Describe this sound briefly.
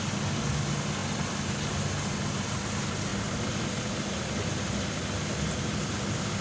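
Aquarium equipment running.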